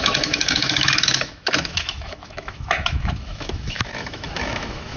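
Fast, even clicking of a hand ratchet being worked for about a second and a half, followed by scattered knocks and handling noise.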